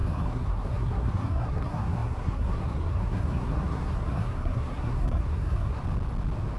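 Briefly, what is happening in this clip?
Car driving at highway speed, a steady low rumble of tyres and engine.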